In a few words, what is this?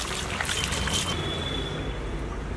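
water splashing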